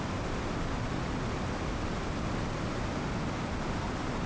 Bad Gastein, Österreich - wasserfall
wasserfall bad gastein
Bad Gastein, Austria, 6 April, ~00:00